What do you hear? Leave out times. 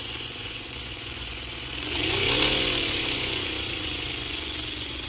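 Paper V-twin air engine running on compressed air: a steady hiss of air with a running hum whose pitch sags slowly.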